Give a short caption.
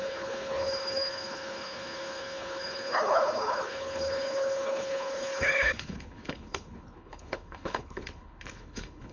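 Upright vacuum cleaner running with a steady whine.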